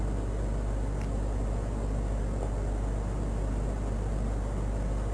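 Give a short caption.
Steady low hum with an even hiss, the background noise picked up by a shop's security-camera microphone, with a couple of faint ticks.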